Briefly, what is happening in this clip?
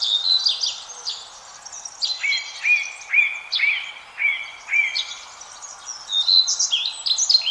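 Several songbirds singing in overlapping short phrases of chirps, trills and rapid repeated notes, over a faint steady background hiss.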